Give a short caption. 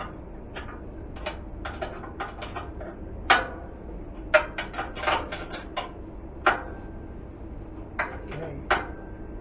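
Hand tools clinking and clicking on metal as a socket wrench works the electric motor's mounting bolts, in irregular clusters of sharp clicks and knocks over a steady hum.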